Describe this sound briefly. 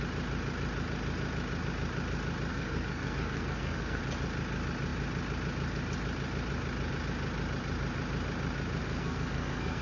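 A motor vehicle's engine idling steadily.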